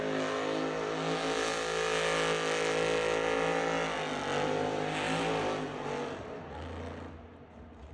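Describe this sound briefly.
Chevy pickup truck doing a burnout.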